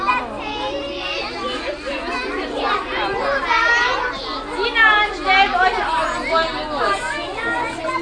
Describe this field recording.
In the morning shortly before noon at a kindergarden. Kids gathering in a row while others play in the sand outside. A group leaving for lunch waving good bye. soundmap d - social ambiences and topographic field recordings